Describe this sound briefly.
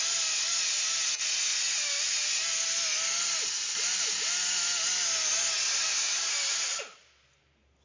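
Power grinder taking paint off the rear axle housing down to bare metal, running steadily with a wavering pitch.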